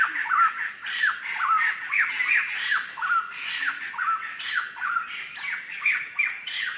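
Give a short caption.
Birds calling in the forest.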